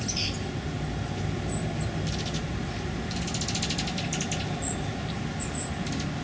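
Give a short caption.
Oregon dark-eyed juncos calling: many short, high, thin chip notes, some sliding downward, with several brief fast trills.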